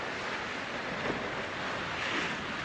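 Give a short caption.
Bow wave rushing and splashing along the hull of a JPK 39 FC sailboat under way, mixed with wind noise on the microphone.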